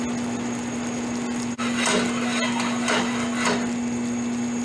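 Sugar syrup bubbling in a saucepan over a gas burner under a steady hum. Three knocks of utensils against the pan and stove, about two, three and three and a half seconds in, the first the loudest.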